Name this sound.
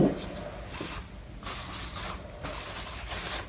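paper towel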